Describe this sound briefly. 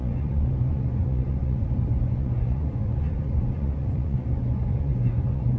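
A 1999 Hampton Bay Tiffany Sonoma ceiling fan running on its low speed: a steady low motor hum over the even rush of air from the spinning blades.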